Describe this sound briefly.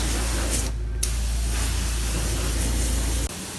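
Car-wash pressure washer spraying water onto a car, a steady hiss.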